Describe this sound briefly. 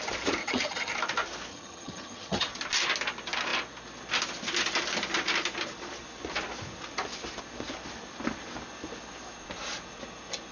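Computer keyboard typing in irregular clicks.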